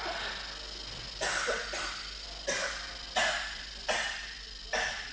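A person coughing, a run of about six short coughs less than a second apart that begins a little under one and a half seconds in.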